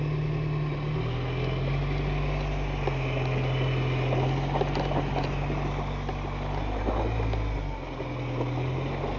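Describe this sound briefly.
Engine of a lifted off-road pickup running at low revs as it crawls over boulders, its pitch stepping up and down with the throttle.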